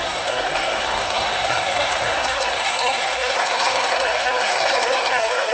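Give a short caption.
Full-hydraulic RC Volvo excavator working: its hydraulic pump whines steadily with a raspy, gear-like rattle, slowly growing louder.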